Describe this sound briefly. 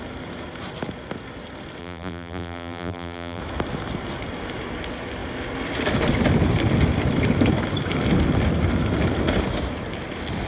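Steady riding noise from a Groove e-Ride e-bike rolling on asphalt at about 10–15 mph: wind rushing over the microphone with tyre hum.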